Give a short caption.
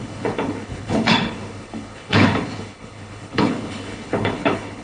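Aluminium pressure cooker being closed: about six sharp metallic knocks and clicks as the lid and handles are seated.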